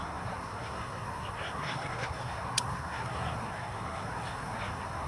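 Outdoor field ambience: a steady haze with faint distant voices and short calls, and one sharp click about halfway through.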